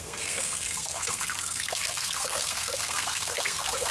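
Small submersible pond fountain pump switched on: the spray jet comes on suddenly at the very start, and its water splashes steadily back onto the pond surface in many small drops.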